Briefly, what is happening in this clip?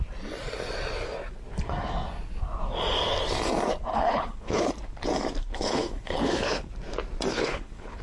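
Close-miked chewing and biting of chewy hotpot food such as pork large intestine, with irregular wet clicks and mouth sounds and a few longer, louder stretches.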